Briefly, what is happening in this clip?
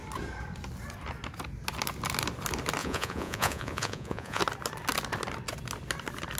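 Packaging crinkling and rustling as it is handled.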